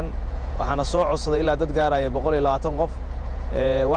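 A man's voice speaking steadily into a microphone, over a steady low hum.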